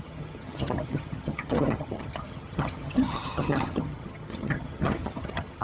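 Small waves lapping and slapping against the hull of an inflatable dinghy at anchor, in irregular short splashes about once a second, with a louder slap near the end.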